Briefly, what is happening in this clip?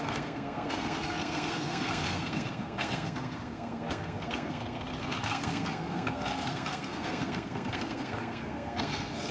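McNeilus ZR automated side-loader garbage truck with a natural-gas engine, revved hard again and again so its pitch keeps rising and falling, with short hisses and knocks throughout.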